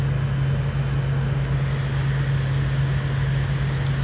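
A steady low hum with a soft hiss of background noise, unchanging throughout.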